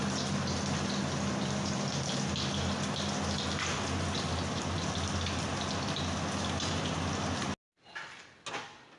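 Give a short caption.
Tilapia frying in hot oil in a pan.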